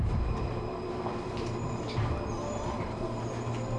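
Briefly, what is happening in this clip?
Inside a Leitner 3S gondola cabin being carried slowly through the station: a steady low hum from the station machinery.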